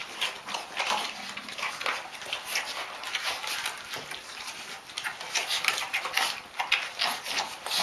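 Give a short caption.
Five-week-old Rhodesian Ridgeback puppies eating together from one shared pan: a dense, irregular clatter of lapping, chewing and smacking.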